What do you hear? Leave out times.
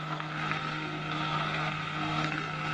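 Industrial wood planing machine running steadily, with an even motor hum and a regular low pulsing.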